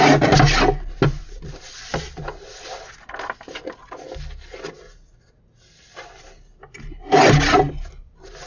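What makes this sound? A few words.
paper trimmer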